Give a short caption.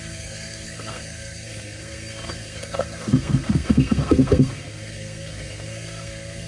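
Distant lawn mower engine running steadily.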